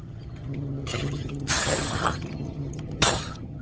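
Fishing reel being worked with ratchet-like clicking while a hooked bass is fought on light 8-pound line. Three short rushes of noise break in, the longest and loudest about two seconds in, over a low steady hum.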